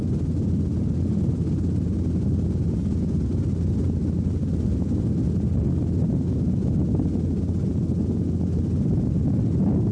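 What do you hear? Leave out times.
Robinson R22 helicopter in level flight, heard from inside the cabin: a steady low drone of piston engine and rotor that holds an even level and pitch throughout.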